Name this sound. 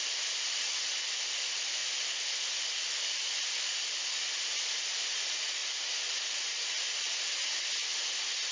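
gas torch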